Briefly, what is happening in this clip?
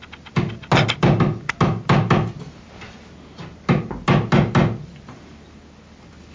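Rapid wooden knocks in quick runs of several blows with short pauses between, as the wooden comb of a Windsor chair is driven down onto its spindles in a dry fit.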